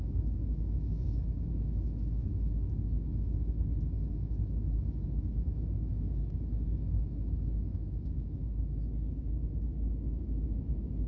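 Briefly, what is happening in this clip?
Steady low rumble of cabin noise inside an Airbus A320neo airliner climbing out, engine and airflow noise heard from a window seat.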